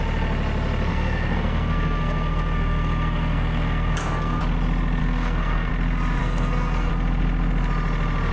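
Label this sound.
tractor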